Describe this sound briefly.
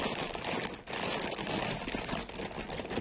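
Clear plastic packaging crinkling and rustling steadily as it is handled.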